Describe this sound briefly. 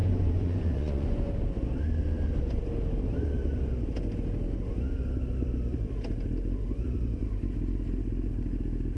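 Yamaha FZ1 inline-four motorcycle engine running as the bike slows down.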